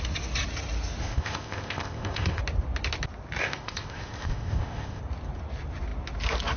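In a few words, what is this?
pressure washer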